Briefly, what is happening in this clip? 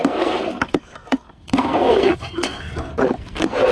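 Mass of cut dragon fruit being stirred with long paddles in a large metal pot over a wood fire, the steaming pulp sloshing and bubbling in loud, irregular bursts.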